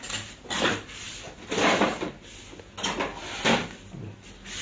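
Soldering iron tip scraping and working at a transistor leg on a circuit board: about six short, irregular scraping sounds.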